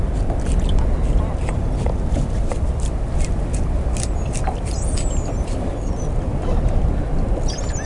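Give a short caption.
Steady low rumble of wind and water around a small boat drifting at sea, with water lapping at the hull and a few light clicks and knocks.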